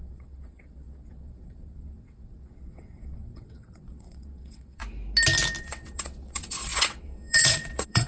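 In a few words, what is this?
ice cubes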